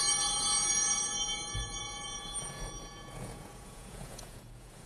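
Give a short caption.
Altar bell rung at the elevation of the chalice during the consecration, marking the moment the consecrated wine is shown.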